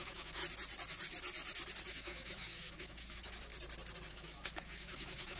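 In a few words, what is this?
colored pencil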